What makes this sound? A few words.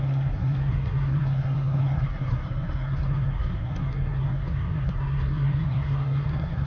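truck engine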